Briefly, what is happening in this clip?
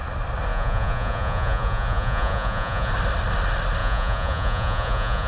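A car driving at speed.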